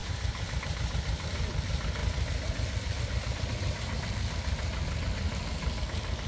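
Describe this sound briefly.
Farm tractor's diesel engine running steadily at low revs close by, an even low chugging throughout.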